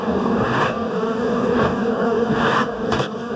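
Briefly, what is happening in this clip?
A swarm of wild honeybees buzzing around their exposed wax combs, a steady low hum.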